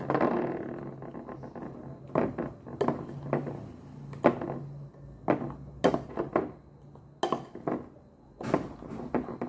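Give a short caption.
A spoon stirring hot cake batter in a bowl, knocking and clicking against the bowl's side at irregular intervals.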